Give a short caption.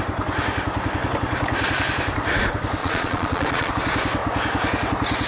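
A 150 cc single-cylinder motorcycle engine running steadily at raised revs.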